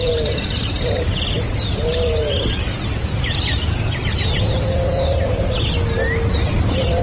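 Dusk chorus of wild birds and other small animals: a low arching call repeated about once a second, with many higher chirps, whistles and short buzzy trills over a steady low rumble.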